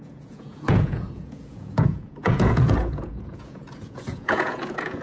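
Hollow plastic knocks and clatter from a portable camping sink's parts being handled and set against each other. There is a sharp knock about half a second in (the loudest), another a second later, a quick run of knocks just after, and a few more near the end.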